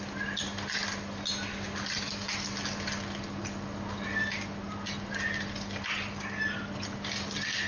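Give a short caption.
A small plastic sauce sachet crinkling and crackling as it is worked open by hand, with short scattered squeaks, over a steady low hum.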